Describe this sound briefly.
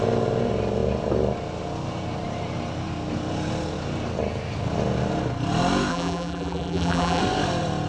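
Side-by-side UTV engines running at crawling speed on a rocky trail climb, revving up and down several times.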